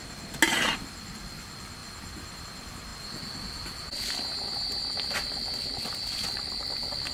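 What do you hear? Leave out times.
A metal utensil clanks and scrapes against a wok as spinach is stir-fried.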